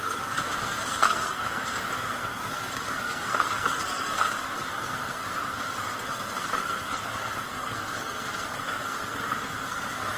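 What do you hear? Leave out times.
Jawa 250/353 motorcycle's single-cylinder two-stroke engine, heard from the rider's helmet while riding.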